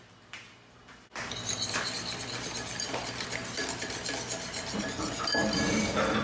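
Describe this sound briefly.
A few separate clinks of a metal measuring spoon and dish against glass.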